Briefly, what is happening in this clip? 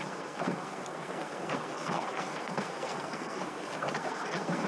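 River current rushing past a moving canoe, with water lapping and splashing against the hull in many small irregular slaps.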